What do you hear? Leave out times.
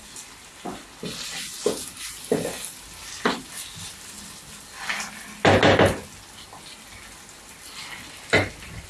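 Wooden spoon stirring vegetables in a ceramic bowl.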